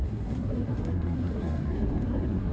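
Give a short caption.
Cabin noise of an Airbus A320 landing: a steady low rumble of engines and airflow heard through the cabin wall.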